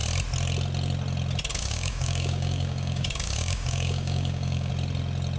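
Tractor engine running under load, with strong low tones that swoop and dip about every one and a half to two seconds. Bursts of hiss come with the first few surges, and it settles steady near the end.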